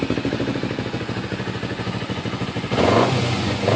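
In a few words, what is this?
motorcycle engine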